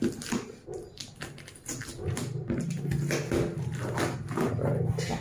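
Cardboard box flaps and loose plastic packing tape rustling and crinkling as a carton is pulled open by hand, in many short crackles. A low steady hum joins from about two seconds in.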